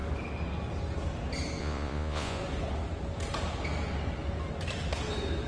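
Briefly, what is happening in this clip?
Badminton rackets striking shuttlecocks: many sharp hits at irregular intervals, mixed with short high squeaks and background voices over a steady low hum.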